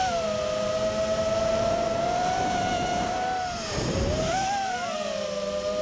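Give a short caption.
FPV racing quadcopter's electric motors and propellers whining, the pitch rising and falling with the throttle as it manoeuvres.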